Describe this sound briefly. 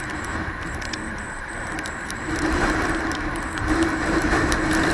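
Motorcycle engine running steadily at cruising speed, with wind and wet-road tyre noise on a helmet-mounted camera.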